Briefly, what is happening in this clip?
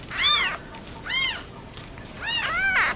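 A newborn kitten mewing repeatedly while it is bottle-fed.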